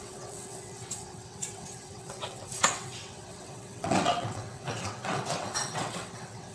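Kitchen handling noises: a single sharp click about two and a half seconds in, then a couple of seconds of knocks and clatter, over a steady low hum.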